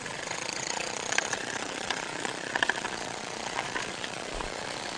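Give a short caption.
Motorized outrigger fishing boat under way.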